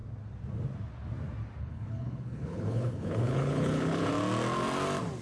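Twin-turbo 1971 Chevrolet Impala accelerating hard past, its engine pitch climbing steeply for about two seconds with a loud rush of exhaust and turbo noise, then easing off near the end.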